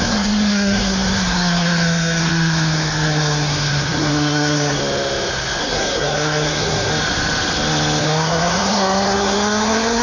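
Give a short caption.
Motorcycle engine on a race track, heard onboard over a steady rush of wind.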